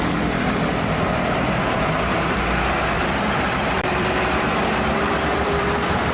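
A loaded car-carrier truck's diesel engine running as the truck drives past, under a steady rush of road noise.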